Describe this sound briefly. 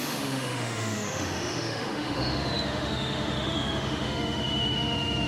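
Super farm pulling tractor's turbocharged diesel engine held at full throttle pulling the sled, revs wavering as it fights for traction.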